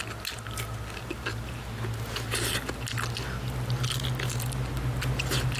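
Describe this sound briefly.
A person gnawing a braised lamb trotter by hand, biting and chewing its soft, tender skin off the bone, with many short sharp mouth clicks.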